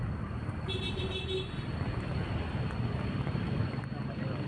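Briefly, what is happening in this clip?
A vehicle driving along a mountain road, heard from inside.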